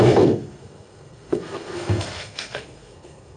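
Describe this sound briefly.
Hammer blows on a screwdriver set in a notch of a chainsaw clutch, knocking the clutch round to unscrew it while the piston is jammed with rope.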